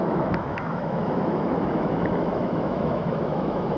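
Steady rushing of a waterfall, an even wash of falling water, with a few faint short high chirps over it.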